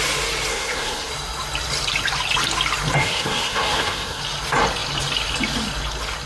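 Milk pouring in a steady stream from a carton into a stainless steel pot, splashing as the pot fills. A couple of sharp knocks come about three seconds in and again near five seconds, the second the loudest.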